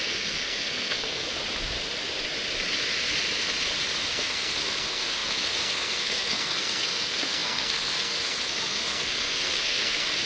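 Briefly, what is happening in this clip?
Small waterfall pouring down a rock face into a pool: a steady, loud hiss of falling water.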